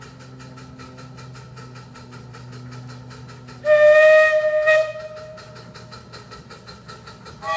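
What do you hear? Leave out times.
Miniature live-steam locomotive approaching with a steady, quick exhaust beat that grows louder.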